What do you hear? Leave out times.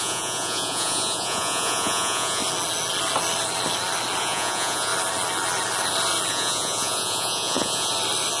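Children's electric toothbrush running steadily, a continuous even hum while a capuchin monkey holds it and brushes with it in his mouth.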